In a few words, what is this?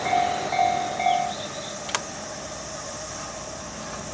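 crossing bell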